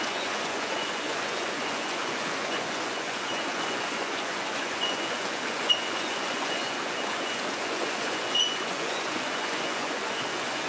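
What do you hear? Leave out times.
Fast-flowing creek rushing over rocks in a steady wash of water noise, with short, high, bell-like pings from bell miners (bellbirds) scattered through it.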